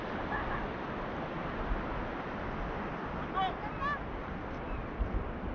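Steady wind buffeting the microphone over the wash of distant surf, with a few short, high curved calls about three and a half seconds in.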